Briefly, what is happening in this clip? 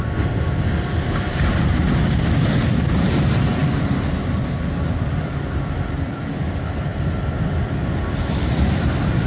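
Sea waves breaking and washing over a rocky shore.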